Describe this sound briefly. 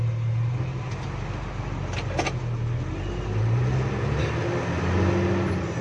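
Diesel bus engine heard from inside the cabin while driving, its note rising and falling as speed changes.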